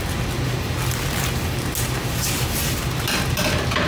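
Construction paper being handled as a new sheet is fetched: a few light rustles and clicks, mostly in the second half, over a steady low room hum.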